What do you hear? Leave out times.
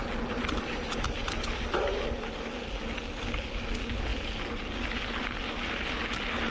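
Wind buffeting the microphone and mountain bike tyres rolling over a dirt road.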